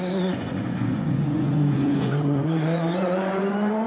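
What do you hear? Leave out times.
Ford Fiesta rally car's engine pulling hard out of a corner, rising steadily in pitch.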